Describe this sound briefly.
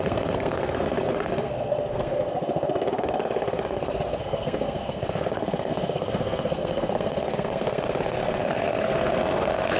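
Small single-cylinder four-stroke minibike engine running under way, its pitch rising and falling a few times as the throttle changes.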